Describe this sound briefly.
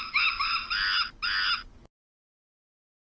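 A primate calling: a quick run of about a dozen short hoots, each rising and falling in pitch.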